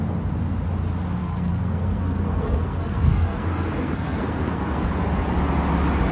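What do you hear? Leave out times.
Outdoor ambience.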